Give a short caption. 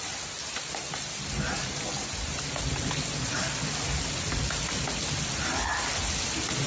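Heavy rain pouring onto a concrete yard: a steady dense hiss, with scattered sharp taps of single drops striking close by.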